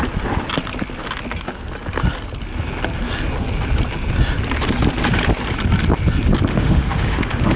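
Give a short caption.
Mountain bike descending a rough, rocky trail at speed: a steady low rumble of wind on the microphone and tyres on the ground, with frequent knocks and rattles as the bike hits rocks.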